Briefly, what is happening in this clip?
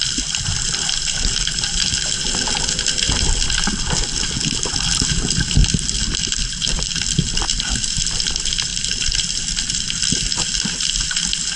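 Underwater sound picked up by a camera on a rocky reef during a freedive: a steady hiss with many scattered sharp clicks and crackles, and low rumbles of water moving around the camera.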